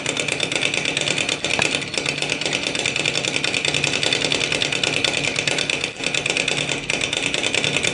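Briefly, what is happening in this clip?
A small flame-licker (vacuum) model engine running steadily, its metal valve curtain and linkage making a rapid, even clicking as the spirit-lamp flame is drawn in and the flywheel spins.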